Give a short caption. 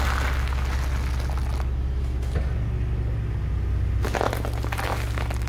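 A car tyre rolling slowly over brittle objects and crushing them, with spells of crackling and a few sharper snaps. Underneath, the idling car engine keeps up a steady low hum.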